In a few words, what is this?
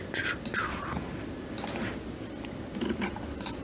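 computer mouse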